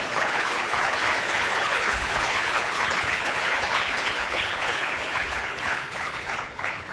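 Large lecture-hall audience applauding, a dense steady clapping that fades away near the end.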